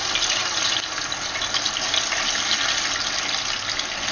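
Cut potato fries sizzling steadily as they deep-fry in hot oil.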